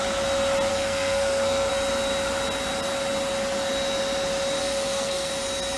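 Shop vac running steadily with a constant whine, drawing the air out from behind a new vinyl pool liner to pull it tight against the pool wall.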